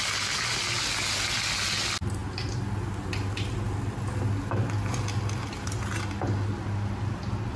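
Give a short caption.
A whole jenahak (golden snapper) deep-frying in hot oil in a wok.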